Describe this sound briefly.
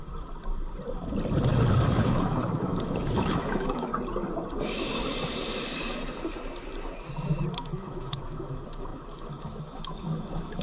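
Scuba diver's regulator breathing underwater.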